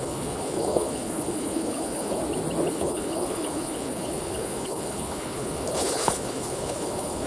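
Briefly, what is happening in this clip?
Steady high-pitched insect chorus.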